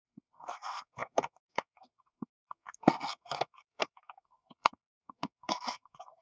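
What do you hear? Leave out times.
Cardboard trading-card boxes being handled and opened: rustling and scraping of cardboard and wrapper.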